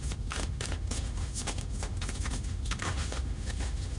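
Tarot cards being handled: irregular crisp snaps and rustles of card stock.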